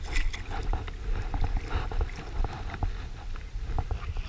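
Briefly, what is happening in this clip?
Lake water sloshing with a low rumble and scattered small knocks as someone wades.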